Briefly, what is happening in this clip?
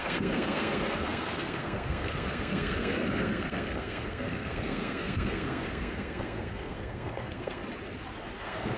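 Sea waves washing against the shore in recurring surges, a few ending in sharper slaps of water, with wind buffeting the microphone.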